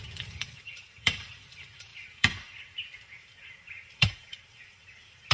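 Four separate chopping blows of a blade into wood, each a sharp knock, about a second and a half apart, as a tree is being cut down.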